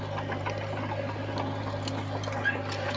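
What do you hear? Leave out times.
Small Komatsu crawler bulldozer's diesel engine running steadily under load, with metallic clatter and rattling over its low drone.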